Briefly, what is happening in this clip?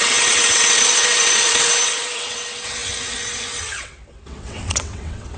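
Cordless drill spinning a wooden stick through a blade-fitted dowel-making jig, with a steady motor whine over the rasp of the cutter shaving the wood round.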